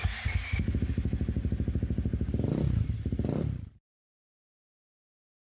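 Single-cylinder dirt bike engine running with a rapid, even firing beat, revving up twice near the end and then cutting off suddenly.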